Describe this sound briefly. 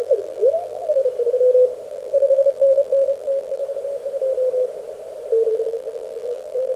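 Elecraft K1 CW transceiver receiving on 20 metres through its narrow filter: a band of receiver hiss with Morse code signals as keyed tones.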